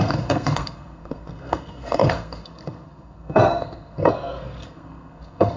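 Irregular light clicks and knocks of plastic being handled, as a toy baby bottle is pressed to a baby doll's mouth, about eight taps spread unevenly with short quiet gaps between them.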